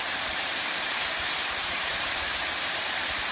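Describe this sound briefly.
A small waterfall and stream cascading over rocks: a steady rushing of water.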